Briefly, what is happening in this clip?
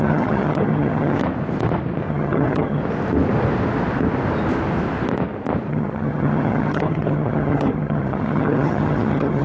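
Aerial fireworks display: shells bursting one after another in dozens of sharp bangs over a steady rumble.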